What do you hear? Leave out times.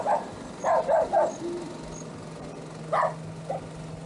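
A dog barking in short runs of two to four barks.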